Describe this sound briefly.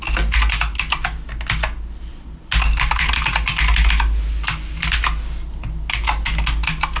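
Typing on a computer keyboard: rapid runs of key clicks in bursts.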